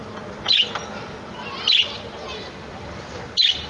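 A bird chirping three times, short separate chirps roughly a second or more apart.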